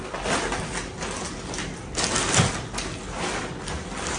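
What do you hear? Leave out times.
Reusable shopping bags and plastic-wrapped groceries rustling as items are lifted out and set down, in irregular bursts.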